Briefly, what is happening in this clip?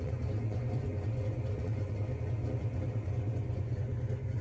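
Naturally aspirated 525 hp small-block V8 of a Fox-body Ford Mustang idling loudly and steadily, heard close to its exhaust.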